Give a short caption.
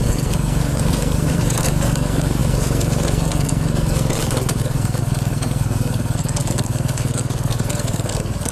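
A small engine running steadily, a low even hum, with faint outdoor background noise and occasional light clicks.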